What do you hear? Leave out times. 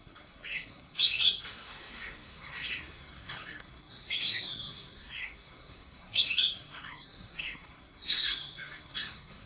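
An albino (white) red-whiskered bulbul singing in its cage.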